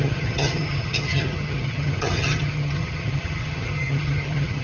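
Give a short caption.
Metal spatula scraping and knocking against a wok while shrimp are stirred in sauce, with scattered clicks over a steady low hum.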